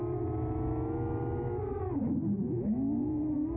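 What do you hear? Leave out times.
Racing quadcopter's motors and propellers whining, heard from the drone itself.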